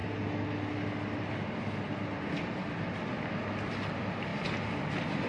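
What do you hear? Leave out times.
Steady low drone of running industrial machinery.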